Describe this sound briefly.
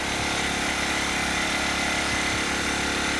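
Corded drill with a 3/4-inch spade bit running steadily as it bores into wood, together with the Ryobi RYi1000 inverter generator's engine running under the drill's load.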